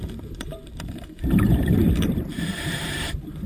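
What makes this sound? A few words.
diver breathing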